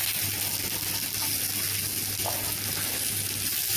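Green citron leaves sizzling in hot sesame oil in a clay pot, frying with dry red chillies and urad dal. A steady sizzle with a few faint pops that grows louder near the end.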